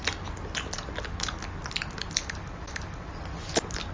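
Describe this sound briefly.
Pomeranian puppies biting and chewing on wire loops.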